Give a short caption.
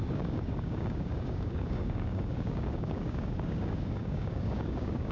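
Wind buffeting the microphone over the road noise of a car driving at steady speed: a continuous low rush with no distinct events.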